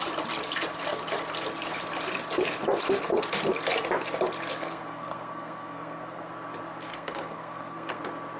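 Milk pouring in a thick stream into a large stainless steel stockpot, splashing onto the milk already in it, with a run of short pitched gulps from the carton in the middle. The pour tapers off and stops about four and a half seconds in.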